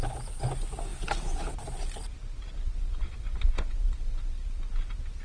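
Footsteps on the loose bamboo poles of a makeshift footbridge, the poles knocking and clacking irregularly underfoot, over a steady low rumble.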